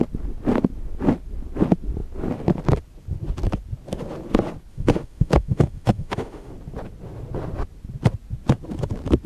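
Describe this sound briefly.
A makeup sponge pressed and patted against the ears of a binaural microphone: a quick, irregular run of soft, sticky suction pats with muffled low thumps.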